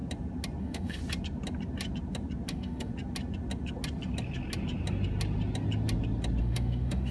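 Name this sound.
turn signal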